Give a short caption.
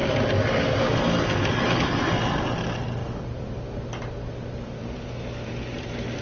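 N-scale model tram running along its track: a small electric motor whirring with the rolling of metal wheels on rail.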